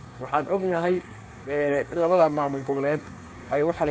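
A man talking, with two short pauses in his speech.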